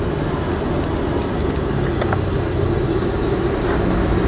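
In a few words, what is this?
scissors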